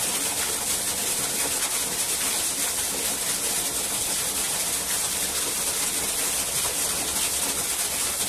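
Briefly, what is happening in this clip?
Steady rushing of a waterfall: a continuous, even hiss of falling water.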